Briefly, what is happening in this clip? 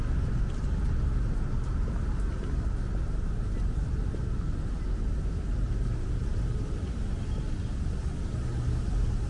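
A steady low rumble of outdoor background noise.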